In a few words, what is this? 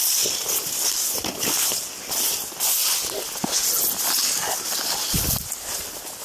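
footsteps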